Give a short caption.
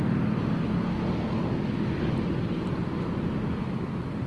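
Yakovlev Yak-52 trainers' nine-cylinder radial engines at takeoff power as the aircraft take off in pairs, propellers running.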